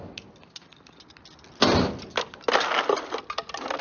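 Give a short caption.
Plastic upright vacuum cleaner being kicked and smashed.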